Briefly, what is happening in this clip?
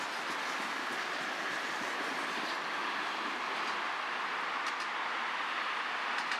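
Tram running on street rails: a steady rolling rumble of wheels on track, with a few faint clicks from the rails and road traffic mixed in.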